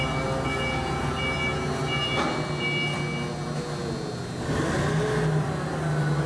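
Laden forklift's engine running steadily as it drives, with its warning beeper sounding in regular high-pitched pulses that stop about three and a half seconds in. A little after that the engine grows louder with a brief rushing noise, and then it runs on at a higher level.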